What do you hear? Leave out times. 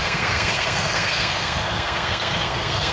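Narrow-gauge steam train approaching: a steady rumble and hiss from the locomotive and its coaches.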